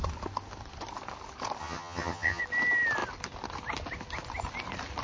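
Hooves of cattle and horses clopping on a gravel track. About two and a half seconds in, a clear whistle sounds: two short notes and then a long held note that falls at the end, the loudest sound here. It is followed near the end by a quick run of short rising whistles.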